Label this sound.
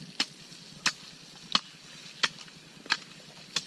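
hoe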